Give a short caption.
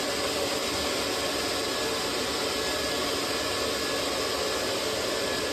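Duct-cleaning vacuum running steadily, drawing air and lint through a large ribbed flexible hose clamped to a dryer vent.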